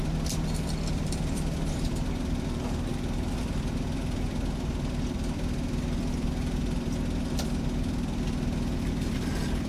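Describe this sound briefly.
A truck engine idling steadily.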